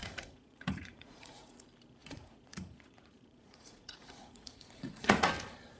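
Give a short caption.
Scattered light metallic clinks and taps as the socket of an electric impact wrench is worked onto a rusty hub bolt.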